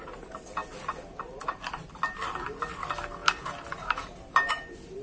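Metal spoon stirring thick banana-fritter batter in a ceramic bowl, with irregular clinks and taps of the spoon against the bowl, a few sharper ones near the end.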